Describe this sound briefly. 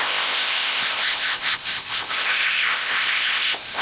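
Compressed-air blow gun hissing as it blows dust out of an excavator's metal-mesh inner air filter element.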